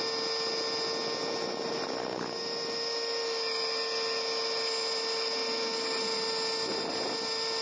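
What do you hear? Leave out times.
Align T-REX 600 electric RC helicopter in flight on a 6-cell LiPo, heard from the camera it carries: a steady high-pitched motor whine with the rotor's rushing noise, swelling and dipping slightly as it manoeuvres.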